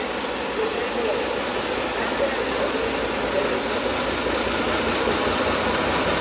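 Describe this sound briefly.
Czech class 749 'Bardotka' diesel-electric locomotive passing with an express train.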